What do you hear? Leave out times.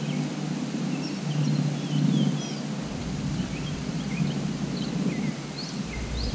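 Outdoor backyard ambience.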